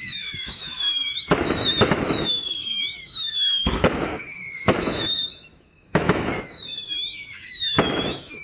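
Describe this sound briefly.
Illegal aerial fireworks going off in quick succession: about fifteen loud sharp bangs.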